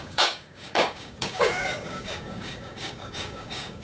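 A person breathing hard and fast, hyperventilating while crouched to make herself faint: three loud breaths in the first second, then quicker, fainter breaths.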